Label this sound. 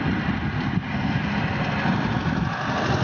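jet engine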